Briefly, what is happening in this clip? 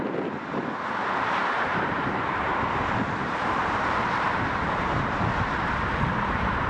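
Jet engine noise from a landing British Airways Boeing 777-200ER with Rolls-Royce Trent engines, heard as a steady rushing roar through touchdown and rollout that swells and eases several times. Wind buffets the microphone.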